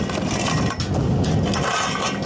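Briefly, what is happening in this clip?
Irregular crunching and clicking, as of footsteps on loose gravel among scattered steel conveyor rollers, over a low rumble.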